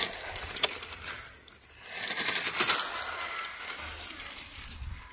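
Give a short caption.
Electric RC car driving on asphalt.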